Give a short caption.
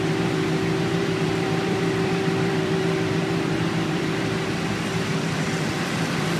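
Steady drone of engine-driven machinery running on a city street, a constant low hum with a wash of noise over it.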